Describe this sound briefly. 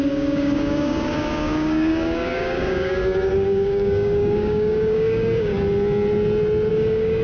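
Honda 600 supersport motorcycle's inline-four engine at race pace, heard onboard under heavy wind rush: it pulls up through the gears with short dips at each upshift, holds high revs down the straight.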